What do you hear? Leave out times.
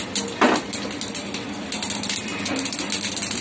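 Mustard seeds and urad dal spluttering in hot oil in a small tempering pan: scattered crackles and pops that grow denser and faster as the oil heats, with an occasional knock of the pan.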